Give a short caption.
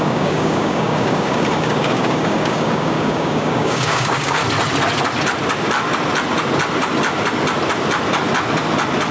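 Spray Fill Xpress chemical mixing station running loudly and steadily as it fills.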